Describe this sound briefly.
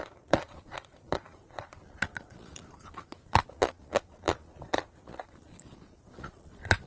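Chalk being bitten and chewed close to the mouth.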